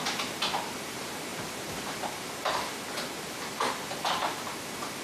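Typing on a computer keyboard: light, irregular keystrokes with short pauses between them.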